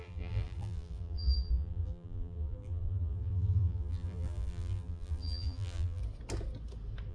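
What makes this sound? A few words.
handling noise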